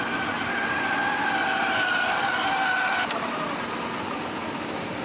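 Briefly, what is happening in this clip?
Electric motor of a small-scale autonomous rally truck whining as it drives on a dirt track.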